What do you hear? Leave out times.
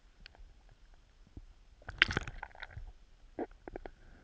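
Muffled underwater sound from a submerged camera: a low, steady rumble of moving water with scattered knocks and thumps against the housing.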